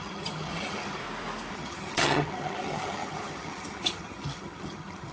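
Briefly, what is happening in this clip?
Household electric sewing machine stitching in three short runs, the motor speeding up and slowing down in each, with scattered clicks around them.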